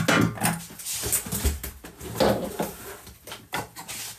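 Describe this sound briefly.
Hard kitchenware handled on a worktop.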